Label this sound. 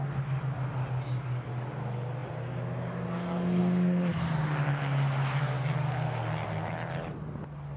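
race car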